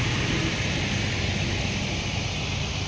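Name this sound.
truck engine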